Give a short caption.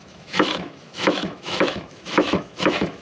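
Kitchen knife chopping an onion on a wooden cutting board.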